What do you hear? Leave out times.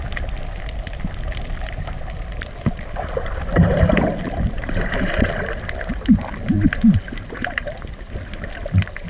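Underwater water noise picked up through a GoPro's waterproof housing: irregular gurgling and sloshing, with a few sharp knocks.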